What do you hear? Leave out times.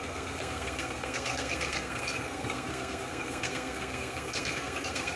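A steady low hum with a faint high whine runs throughout, overlaid by light scattered clicks and rubbing as the tape deck's flywheel is turned by hand and its rim wiped clean.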